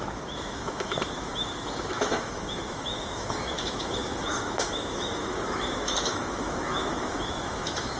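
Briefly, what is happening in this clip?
Footsteps scuffing on a paved path while walking.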